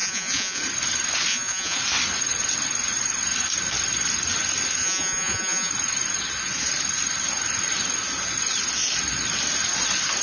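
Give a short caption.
Insects calling in a steady, high-pitched drone, with a few scattered light clicks and knocks over it.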